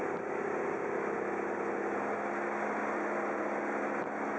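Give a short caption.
Menarini 201/2 NU city bus engine running under way, heard from inside the passenger cabin over steady road noise. The engine note climbs and drops back several times as the bus accelerates and changes gear.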